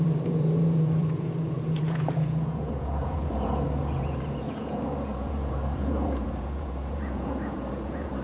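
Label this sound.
hum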